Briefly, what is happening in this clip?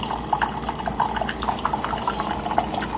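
Keurig single-serve coffee maker running its descaling cycle: water trickling and dripping into a ceramic mug over a steady low hum.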